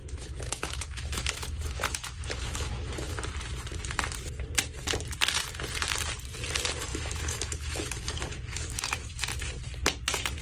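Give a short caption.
Hands crushing blocks of dyed gym chalk into powder: dense, continuous crunching and crumbling, with a few sharper cracks as pieces break.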